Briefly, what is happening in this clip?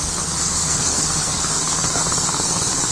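Steady high-pitched insect chorus, like crickets.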